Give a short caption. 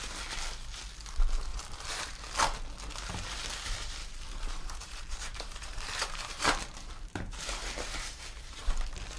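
Foil trading-card pack wrappers being torn open and crinkled by hand: a continuous crinkling of foil with sharp tearing rips at irregular intervals.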